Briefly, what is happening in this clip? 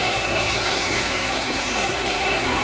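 Four-sided wood planer (moulder) running steadily: a constant motor hum with several steady tones over a dense hiss. The high hiss swells briefly a few times.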